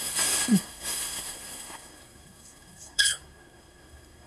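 Plastic bag rustling and crinkling as a dog pushes her nose into it among torn toy stuffing, fading out over the first second or two. About three seconds in comes a single short, high squeak.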